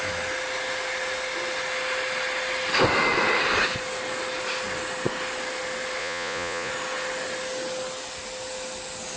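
Household vacuum cleaner run as a blower, pushing air through its hose into the valve of an inflatable kids' pool: a steady motor whine over rushing air. It is briefly louder about two and a half seconds in, with a single click a little later.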